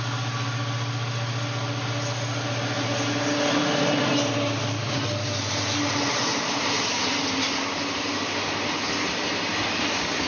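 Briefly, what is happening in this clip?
An EMD WDG4 diesel-electric locomotive passes close by.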